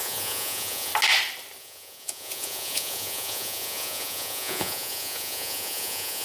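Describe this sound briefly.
A frying pan of squash and meat in broth sizzling steadily on the hob.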